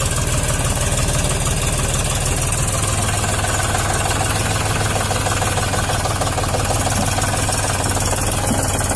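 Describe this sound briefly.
John Deere 5105 tractor's three-cylinder diesel engine running steadily under light load.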